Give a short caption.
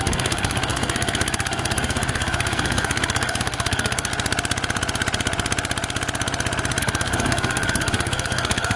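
Old Kubota walking tractor's single-cylinder diesel engine running steadily while driving a rotary tiller through the soil.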